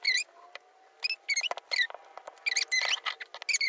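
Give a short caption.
Fast-forwarded sound of Lego bricks being handled and snapped together: a rapid, irregular run of small clicks mixed with high, squeaky chirps.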